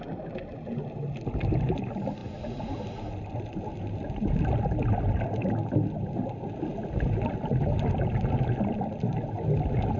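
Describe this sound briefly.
Muffled underwater sound picked up through a camera housing on a scuba dive.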